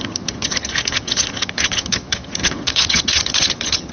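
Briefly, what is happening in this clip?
Long acrylic nails picking and parting through hair at the scalp, close to the microphone: a dense, continuous run of fine crackling and scratching. Two takes of it are layered together.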